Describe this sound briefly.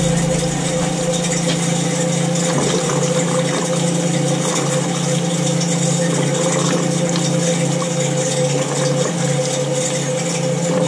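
Water pouring from a purge hose into a bucket of water, crackling and sputtering with air being purged from a hot-water heating system, over a steady hum.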